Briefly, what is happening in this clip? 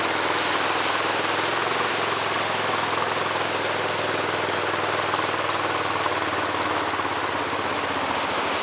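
Toyota Tundra pickup's engine running low and steady as it wades through floodwater, under a constant rush and splash of water around its tyres and trailer wheels.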